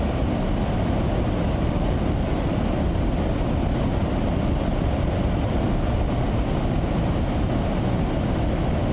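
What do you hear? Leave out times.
White water rushing and churning fast through a hydro dam's outflow: a loud, steady rush with a heavy low rumble that does not let up.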